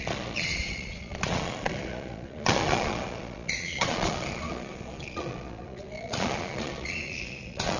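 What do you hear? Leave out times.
Badminton rally.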